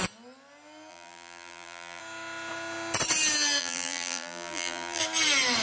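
VonShef electric knife sharpener grinding steel off a santoku blade drawn through its slot. The grinding stops a moment in, leaving the motor's steady whine as it spins back up, then starts again about two and a half seconds in and runs on, the motor's pitch dropping under the load.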